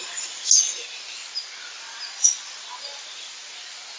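Two short, high-pitched bird chirps, about two seconds apart, the first the louder, over a faint steady hiss.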